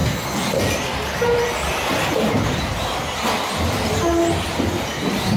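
Radio-controlled buggies racing on an indoor carpet track in a steady din of motors, tyres and hall noise, with a short beep at different pitches a few times.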